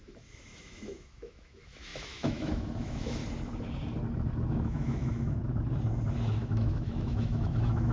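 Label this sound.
boat motor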